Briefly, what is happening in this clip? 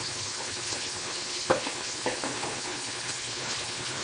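Shredded chicken and julienned carrots sizzling steadily in a wok as a wooden spatula stirs and turns them.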